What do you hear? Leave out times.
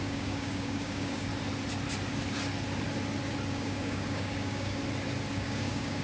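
Steady low machine hum of running equipment, with faint water trickling as a mesh net of fish drains, and a few light clicks.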